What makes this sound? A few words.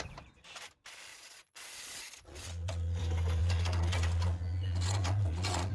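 hand tools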